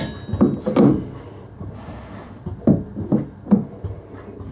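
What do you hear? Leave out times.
Metal clinks, knocks and scrapes of hands handling a steel workpiece and the chuck jaws while setting the work up in a lathe's four-jaw chuck. The sounds come as scattered knocks.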